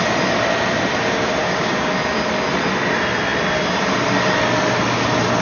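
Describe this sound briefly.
Shark Rotator upright vacuum cleaner running on carpet.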